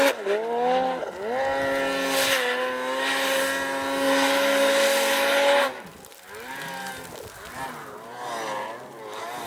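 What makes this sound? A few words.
snowmobile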